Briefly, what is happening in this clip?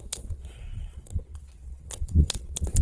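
Something being torn by hand.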